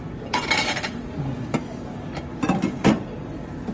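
Kitchen utensils and cookware clattering: a few sharp clinks and knocks, a cluster about half a second in and more near the three-second mark, over a faint steady hum.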